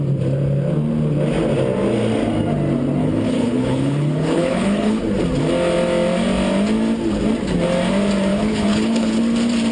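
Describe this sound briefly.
Ford Escort RS2000 Mk6's 16-valve four-cylinder engine heard from inside the cabin under hard racing load.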